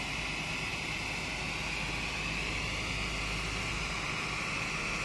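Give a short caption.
A mini Sinotruk fire truck running: a steady low engine rumble under a loud, slowly wavering hiss.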